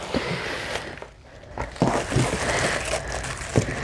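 Clear plastic bag crinkling as it is handled and unwrapped, with a few light knocks; it goes quieter briefly between about one and two seconds in.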